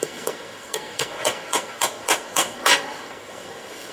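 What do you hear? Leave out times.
A cobbler's hammer tapping a shoe held on a shoe last, about a dozen sharp strikes.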